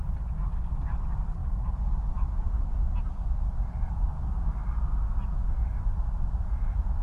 Moorlinse, Berlin Buch - near the pond, ambience
02:19 Moorlinse, Berlin Buch
23 December, ~02:00